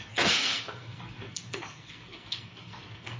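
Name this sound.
airsoft revolver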